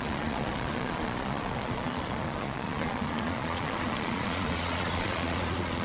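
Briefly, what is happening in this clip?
Lisbon Remodelado tram running past close by on street rails, its wheels rumbling and rattling over the track, amid street traffic.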